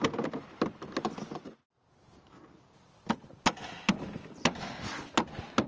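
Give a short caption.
Sharp plastic clicks and knocks as a tailgate trim cover is pressed into place and its clips snap home.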